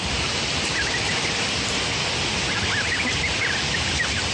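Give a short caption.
Steady rush of a waterfall.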